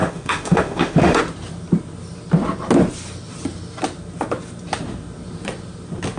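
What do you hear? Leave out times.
Plastic parts of a Bissell Big Green carpet cleaner being handled and fitted: irregular clicks and knocks.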